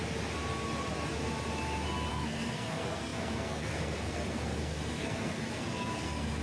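Diesel-electric locomotive's engine running with a steady low rumble as it shunts with passenger coaches. Faint whining tones come and go above it.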